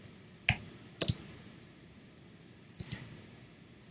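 Computer mouse clicks during screen-recorded editing: a single click, then two quick pairs of clicks, over faint room tone.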